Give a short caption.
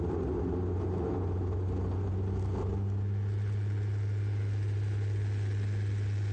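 Cabin sound of a De Havilland Canada Dash 8-400's Pratt & Whitney PW150A turboprops and six-bladed propellers.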